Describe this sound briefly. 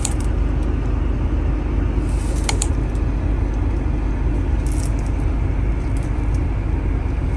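Scattered clicks and short rustling bursts from hands handling a car's interior trim and controls, over a steady low hum.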